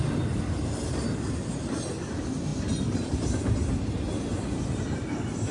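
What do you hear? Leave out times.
Double-stack intermodal container well cars rolling past: a steady rumble of steel wheels on rail with clicking from the rail joints and brief high-pitched wheel squeals now and then.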